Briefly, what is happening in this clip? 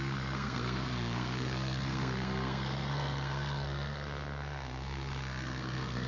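Several mini bike engines running together, their pitch rising and falling as they rev and ease off.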